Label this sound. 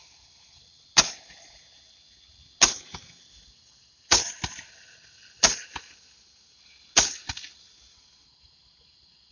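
fireworks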